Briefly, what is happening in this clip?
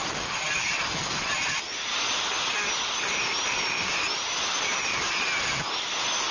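Angle grinder with a thin cutting disc running and cutting into a scrap copper-tube radiator. Its whine rises and falls in pitch again and again as the disc bites in and eases off, with a few short breaks.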